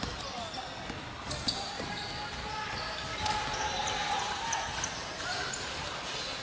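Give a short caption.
Several basketballs bouncing irregularly on a wooden court, with a steady hubbub of many voices echoing in a large gymnasium.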